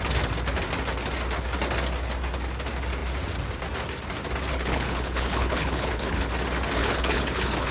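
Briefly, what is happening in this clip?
Steady hiss of rain and wind from an approaching severe thunderstorm.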